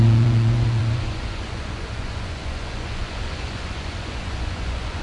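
Final chord on an electric guitar ringing out and fading away, dying out about a second in; after that only a faint steady hiss remains.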